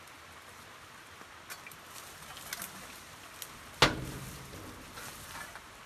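Telescopic pole pruning saw working among tree branches overhead: faint rustling and scattered clicks, with one sharp knock about three and a half seconds in that rings briefly.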